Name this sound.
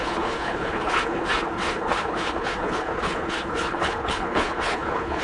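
paper towel rubbing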